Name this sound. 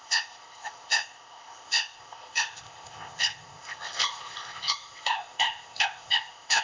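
coot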